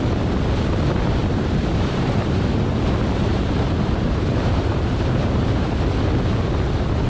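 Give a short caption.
Steady road and wind noise of a car driving at a constant speed, an even rush with no changes.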